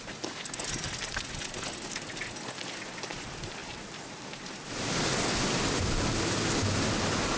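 Wheels of a hand-pushed cart and footsteps crunching and crackling on a dry dirt road, turning into a louder, denser rushing crunch about five seconds in as the cart rolls close.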